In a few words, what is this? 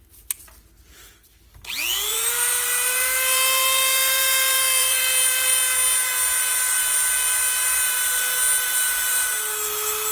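rotary tool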